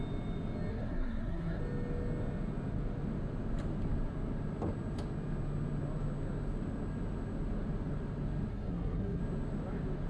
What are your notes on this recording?
At the villages terminal station. A train arrives. The sounds of the train guards whistle, the beep signal as the doors close and the departure of the regional train parallel to a man talking to his dog. Kautenbach, Bahnhof, Zugabfahrt, Am Bahnhof des Dorfes. Ein Zug fährt ein. Das Geräusch der Pfeife des Zugschaffners, das Tut-Signal, wenn die Türen schließen und die Abfahrt des Regionalzuges. Gleichzeitig redet ein Mann mit seinem Hund. Kautenbach, gare, départ d'un train, À la gare du village. Un train entre en gare. Les bruits du contrôleur qui siffle, le signal sonore lorsque les portes se referment et le départ du train en parallèle avec un homme qui s’adresse à son chien. Project - Klangraum Our - topographic field recordings, sound objects and social ambiences